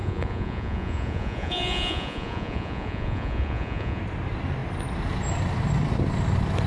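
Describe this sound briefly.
Street traffic and the rumble of a moving tour bus heard from its upper deck, a steady low noise throughout.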